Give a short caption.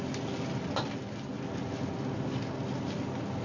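Egg fried rice sizzling in a black wok while a metal spatula stirs and scrapes it, the spatula clicking against the wok now and then. A steady hum runs underneath.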